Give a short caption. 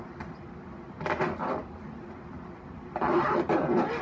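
Zipper of a viola case being pulled closed: a short rasp.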